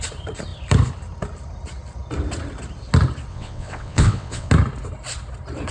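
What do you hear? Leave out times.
A basketball bouncing on a wet concrete driveway: about eight sharp, irregularly spaced bangs.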